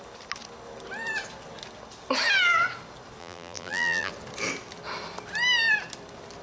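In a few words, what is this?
kitten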